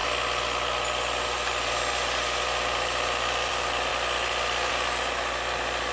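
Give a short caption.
John Deere 6110M tractor's four-cylinder diesel engine working steadily under load while pulling a four-furrow mouldboard plough through the soil.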